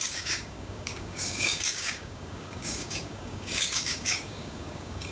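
Bronze bore brush on a cleaning rod scrubbing through the chambers of a Rast & Gasser revolver's cylinder: short scraping strokes in quick clusters, about once a second.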